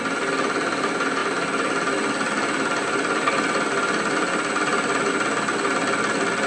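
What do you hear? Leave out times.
1950s pillar drill running steadily under power, a continuous motor and spindle hum with several steady tones, running quietly on its freshly replaced bearings.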